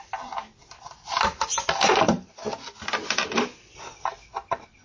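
A small fingerboard ramp being picked up, tilted and set down on a desk: a run of light knocks, taps and scrapes, busiest around the middle.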